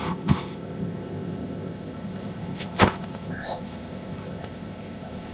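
A steady low hum with one sharp knock about two and a half seconds in, as the porcelain toilet tank lid is handled.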